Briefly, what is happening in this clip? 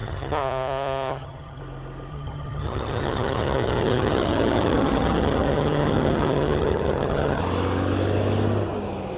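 American cab-over semi truck's diesel running through open straight-pipe exhaust stacks.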